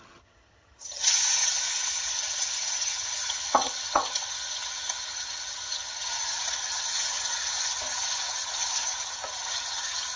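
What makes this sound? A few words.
frying onions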